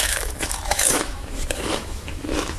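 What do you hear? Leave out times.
Close-up eating sounds.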